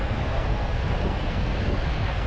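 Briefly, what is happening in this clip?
Large waterfall in full flow: a steady, loud rush of falling water.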